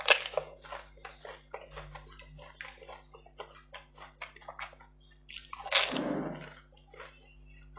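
Mouth sounds of eating golgappa (pani puri): the crisp hollow puris crunching and crackling, with wet slurping of the spiced water. A loud crunch and slurp comes just after the start as one goes into the mouth, and another loud wet burst about six seconds in.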